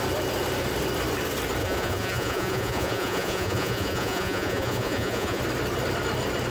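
Antique belt-driven corn chopper running steadily with its flywheel turning, over the low, even running of the engine that drives its flat belt.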